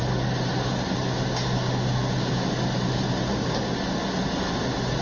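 Ship's engine room with diesel generators running: a loud, unbroken mechanical drone with a strong steady low hum under a dense roar of noise.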